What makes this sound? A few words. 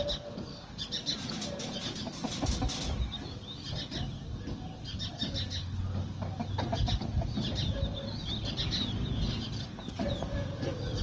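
chicken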